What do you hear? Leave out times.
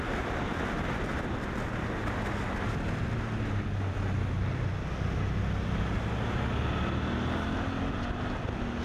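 Motorcycle engine running under way, its pitch rising and falling several times with the throttle, under a steady rush of wind on the microphone.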